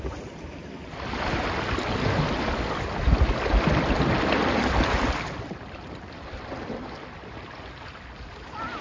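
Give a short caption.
Wind buffeting the microphone and seawater washing against shore rocks.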